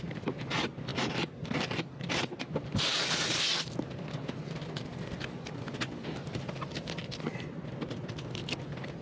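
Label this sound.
fillet knife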